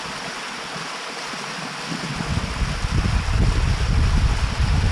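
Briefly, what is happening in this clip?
Small waterfall cascading down a rock chute into a pool, a steady rush of splashing water.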